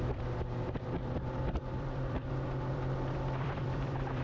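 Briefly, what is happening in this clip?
Bass boat's outboard motor running steadily at speed across a lake, with wind rushing over the microphone and hull and water noise.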